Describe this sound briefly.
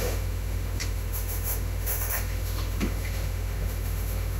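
Graphite pencil scratching lightly on sketchbook paper in short, repeated sketching strokes, with a few faint ticks in between.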